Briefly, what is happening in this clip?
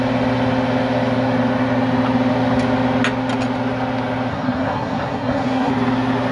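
Kitchen range hood fan running with a steady hum.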